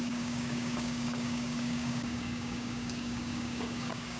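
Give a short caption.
Water running and splashing over a steady machine hum, with a few sharp knocks.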